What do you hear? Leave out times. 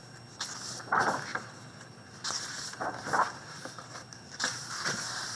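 Soft paper rustles as the large pages of a hardcover picture book are turned and smoothed down by hand, a few brief swishes.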